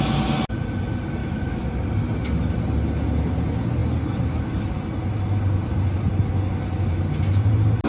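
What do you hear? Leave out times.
Heavy diesel trucks idling and running, with the sound changing abruptly a few times.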